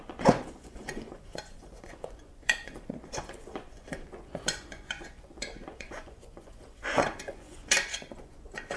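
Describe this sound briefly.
Metal tire levers clinking and scraping against the metal rim of an electric unicycle's hub-motor wheel as the tire is pried off, in many short, irregular knocks and scrapes.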